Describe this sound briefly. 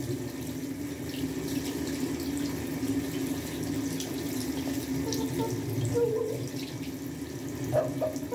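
Bathtub tap running steadily, its stream pouring and splashing over a wet chicken held beneath it.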